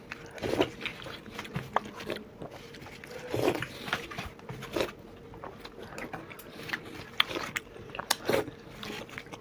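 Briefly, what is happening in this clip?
Two people eating soft, yoghurt-soaked dahi bhalla with steel spoons: spoons clicking and scraping on the plates.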